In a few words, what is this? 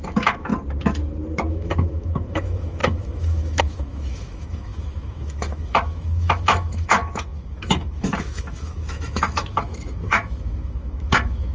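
socket wrench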